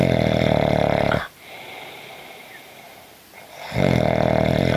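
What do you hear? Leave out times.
Heavy snoring in a steady rhythm.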